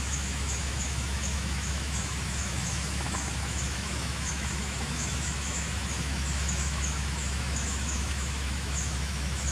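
Outdoor ambience: a steady low hum and hiss, with a faint high-pitched chirp repeating every half second or so.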